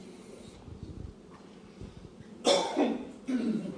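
A person coughing twice in quick succession in a small room, near the end, two short loud coughs about a second apart over faint room noise.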